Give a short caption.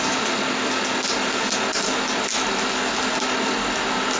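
EveryCook automated cooking machine at work with its pot at the boil.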